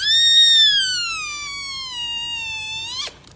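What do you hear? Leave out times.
Kittens meowing.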